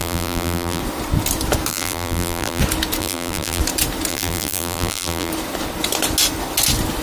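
HP LaserJet fuser assembly being taken apart by hand: its plastic housing and small metal parts give a series of sharp clicks and clatters as it is pried and pulled apart, loudest a little past the middle, over a steady hum.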